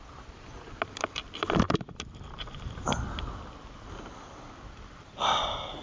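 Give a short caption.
Sparse sharp clicks and knocks from handling a baitcasting rod and reel in a boat.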